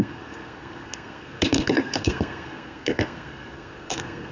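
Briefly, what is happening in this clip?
Computer keyboard typing.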